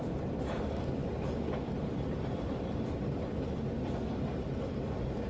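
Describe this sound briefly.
Kobe Electric Railway 5000 series electric train running, heard from inside the car. A steady low rumble of wheels on rail comes with scattered rail-joint clicks.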